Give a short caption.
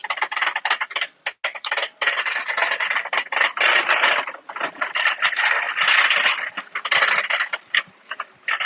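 Shopping cart rattling as it is pushed across a hard store floor: a continuous clatter of many small knocks from its wheels and basket.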